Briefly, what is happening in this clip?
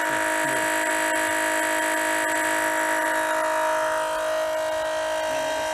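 Milwaukee M18 cordless transfer pump running steadily with an even, high-pitched motor hum as it draws used engine oil out of a generator into a jug.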